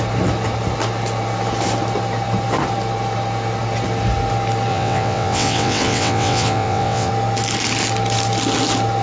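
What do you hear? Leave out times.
Paper cards and plastic sleeves handled on a desk: a few light taps and clicks early on.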